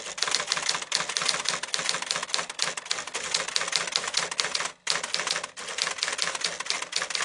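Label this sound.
typewriter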